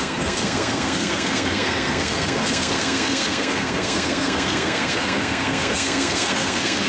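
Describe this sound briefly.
Freight train of ethanol tank cars rolling past at close range: steel wheels clicking over the rail joints in a continuous, steady rolling noise with a steady low hum underneath.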